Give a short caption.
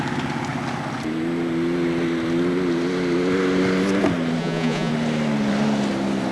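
Off-road racing vehicle engine under load.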